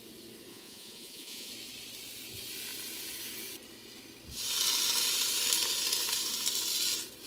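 Bacon-wrapped sirloin steak sizzling as it is laid in the hot, preheated air fryer basket: the meat is already searing on contact. The faint hiss gets louder from about four and a half seconds in.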